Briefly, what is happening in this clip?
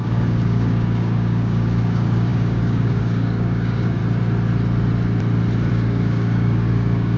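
Steady, loud hum of a running refrigeration condensing unit: the two-stage piston compressor and its condenser fans.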